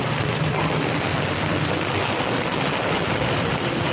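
Heavy rain falling steadily, an even hiss with no break.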